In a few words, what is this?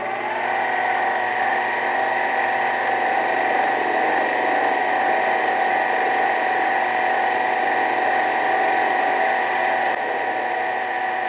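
lathe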